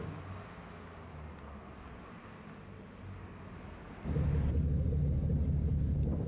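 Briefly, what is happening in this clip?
Porsche 911 Turbo (991) twin-turbo flat-six accelerating away.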